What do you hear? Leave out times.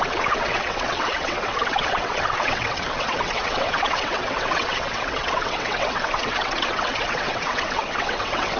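Small brook babbling and trickling steadily.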